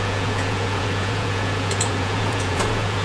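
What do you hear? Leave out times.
Steady low electrical hum under a constant background hiss.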